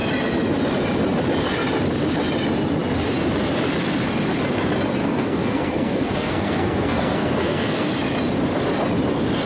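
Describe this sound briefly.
Double-stack intermodal container train rolling past.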